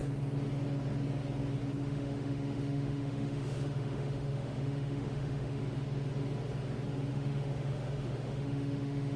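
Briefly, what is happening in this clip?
A steady low machine hum, unbroken throughout, with a few faint clicks.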